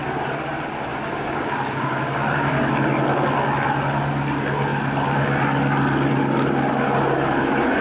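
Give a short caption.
Aircraft engine drone overhead: a steady hum with several held tones that slowly grows louder.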